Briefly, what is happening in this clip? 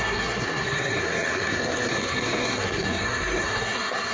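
Electric hand mixer running steadily, its twin beaters churning a batter of butter, sugar and egg yolks, with a steady motor whine.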